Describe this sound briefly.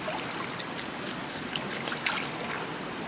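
Shallow forest stream flowing steadily, with many small splashes and sharp water clicks as hands work in the water.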